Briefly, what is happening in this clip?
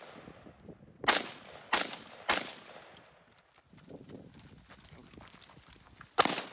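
Gunshots fired in quick strings by a competition shooter.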